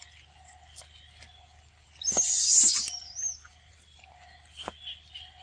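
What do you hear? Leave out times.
Macaques chewing and biting into leaves and fruit: scattered sharp clicks and crunches.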